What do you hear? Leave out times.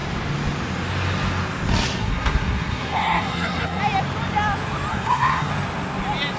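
Open-air field hockey pitch ambience: a steady low hum under a noisy background.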